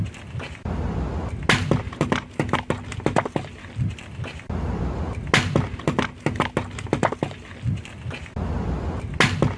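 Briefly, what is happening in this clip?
A car tyre rolling over and crushing toothpaste tubes: a clatter of sharp cracks and snaps over a low steady hum.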